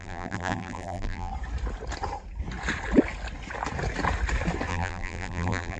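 A dog's paws and a person's boots splashing and squelching through shallow muddy water, in irregular small splashes.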